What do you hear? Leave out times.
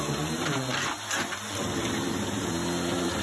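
Bissell PowerForce Helix upright vacuum cleaner running on a rug, its motor pitch wavering up and down as the head is pushed back and forth.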